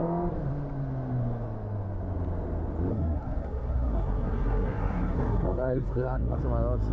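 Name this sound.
motorcycle engine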